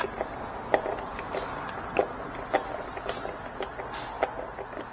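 Light, irregular clicks and ticks, roughly two a second, from a hand-held Torx screwdriver working a motorcycle windscreen's fixing bolt loose.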